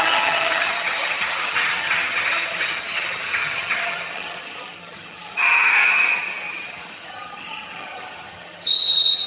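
Basketball gym during a stoppage in play: crowd and bench chatter with a basketball bouncing, and two short, loud, high-pitched sounds about five and a half and eight and a half seconds in. The second is a steady whistle-like tone.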